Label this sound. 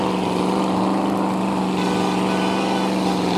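truck engine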